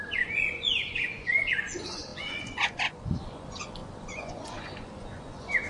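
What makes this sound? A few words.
starling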